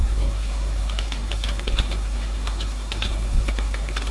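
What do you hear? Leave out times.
Typing on a computer keyboard: a quick, irregular run of quiet key clicks, with a few heavier key thumps, over a faint steady low hum.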